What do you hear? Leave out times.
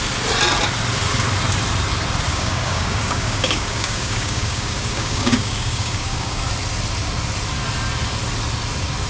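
Paneer-and-onion filling and dosa batter sizzling on a large flat griddle, under steady road traffic.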